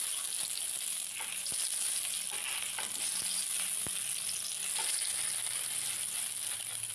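Two sausages sizzling as they fry in hot oil in a stainless-steel wok, turned with chopsticks that click against the pan a few times. The sizzle cuts off suddenly near the end.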